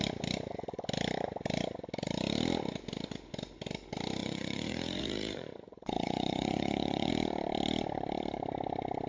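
Coolster 110 pit bike's small single-cylinder four-stroke engine revving hard under load through mud, uneven with brief dropouts and rises in pitch. After a sudden break about five and a half seconds in it runs on at steadier high revs. It is breathing through a PVC snorkel tube that the riders say struggles to draw enough air, so the revs have to be kept high.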